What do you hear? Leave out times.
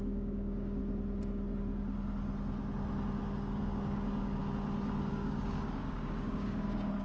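John Deere 333E compact track loader's diesel engine running steadily at idle, a low even drone.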